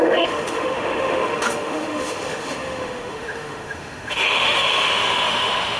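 Garden-scale model shunting locomotive running along the track. A steady sound with several held pitches cuts off about half a second in, and a louder, higher sound sets in suddenly about four and a half seconds in, then fades near the end.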